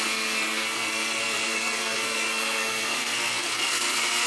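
Countertop blender running steadily as it blends pancake batter of bananas, oats and applesauce: a constant motor hum with a faint high whine over it.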